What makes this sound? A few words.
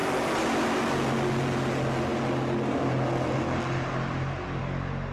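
race car engine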